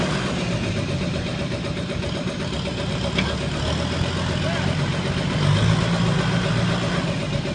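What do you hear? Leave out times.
Kubota M6040SU tractor's diesel engine running under load as it drags a loaded trailer through deep mud, revving up and easing off several times.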